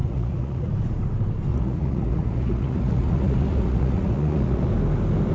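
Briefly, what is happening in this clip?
Boat engine running at a steady drone, with wind buffeting the microphone.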